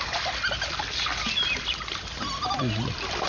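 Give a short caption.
A pack of African wild dogs twittering: many short, high-pitched chirps and squeaks in an irregular run.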